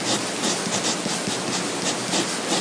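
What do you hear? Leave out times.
Felt-tip pen writing on paper: a faint run of short pen strokes.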